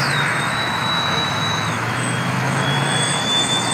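RC model airplane's motor and propeller whining as it flies low. The pitch jumps up briefly at the start and falls back, holds steady, then drops a little about two seconds in as the throttle changes.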